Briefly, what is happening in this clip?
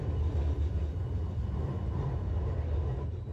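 Low-floor articulated trams running on street rails: a steady low rumble of motors and wheels.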